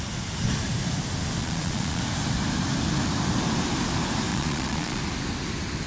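Rough sea surf breaking and washing up a beach in a storm swell: a steady rush of foaming water that grows louder under half a second in as a wave breaks, then slowly eases.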